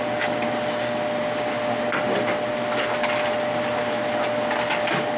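A few sharp clicks of power switches being turned off, the loudest about one and a half seconds in, with a pair near the end. Under them runs a steady hum of equipment with a faint steady tone.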